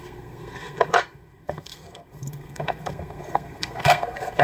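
Small metal lock parts handled and set down on a wooden pinning tray: two sharp clicks about a second in, light ticks, then a cluster of louder clacks near the end.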